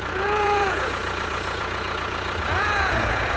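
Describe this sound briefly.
An engine idling steadily with a low rumble, the running sound of a small tractor.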